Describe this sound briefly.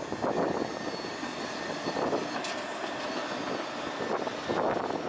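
SEPTA Kawasaki light-rail trolley running past on street track, a continuous rumble of wheels on rail mixed with street traffic, with a faint steady high whine throughout.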